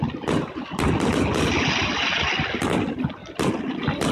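Aerial fireworks shells bursting overhead: about seven sharp bangs in irregular succession, with crackling in between.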